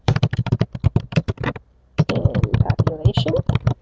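Typing on a computer keyboard: a fast run of keystrokes, about eight a second, that pauses briefly about halfway through and then carries on.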